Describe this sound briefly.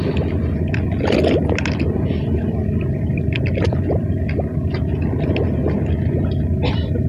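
Water lapping and gurgling under a steady low drone, with short squeaks and creaks scattered through.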